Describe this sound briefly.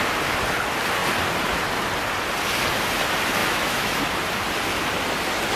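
Sea waves washing against shoreline rocks.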